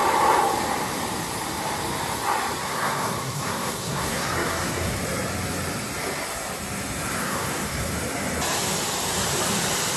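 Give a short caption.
High-pressure washer spraying mud off a truck's underside and drum brakes.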